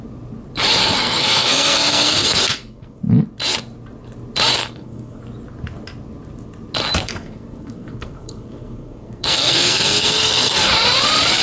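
Cordless drill on a low torque setting backing out a long flathead screw from a door lock's inner rosette: a motor run of about two seconds near the start, a few short blips and clicks, then a longer run from about nine and a half seconds on, its pitch dipping and rising as the screw turns.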